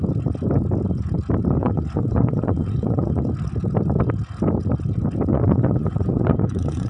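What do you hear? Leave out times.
Wind buffeting the microphone of a moving road bike.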